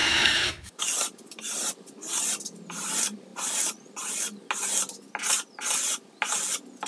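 A steel chisel used as a scraper, pushed in short strokes across a reclaimed hardwood tabletop to clean dried glue off the glue lines. It rasps about twice a second after one longer stroke at the start.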